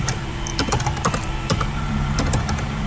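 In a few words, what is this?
keyboard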